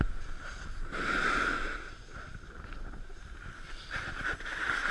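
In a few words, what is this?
snowboard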